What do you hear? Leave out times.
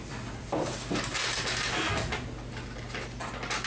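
Irregular rustling, scratching and small clicks and knocks of students working at their desks with paper and pens, over a steady low hum.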